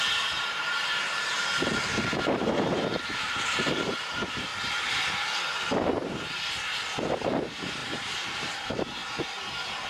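Steam locomotive moving slowly with a steady hiss of escaping steam, from cylinder drain cocks venting around the wheels, and several irregular, heavier exhaust chuffs.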